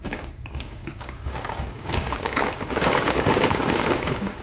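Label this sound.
plastic bag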